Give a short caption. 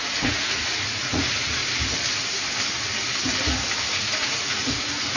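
Sliced onions sizzling steadily in hot oil in a wok, stirred and scraped with a spatula.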